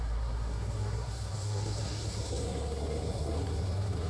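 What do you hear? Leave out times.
Scania truck with a box semi-trailer driving past close by: a steady low diesel hum with tyre and road noise that swells as it passes, and a thin high whine late in the pass.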